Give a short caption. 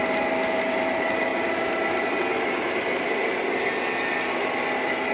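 Lionel O-gauge model train running on three-rail track: a steady electric-motor whine and wheel rumble with faint fine clicking.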